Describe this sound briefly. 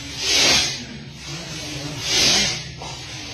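A crowd of men chanting zikr in unison with forceful breaths.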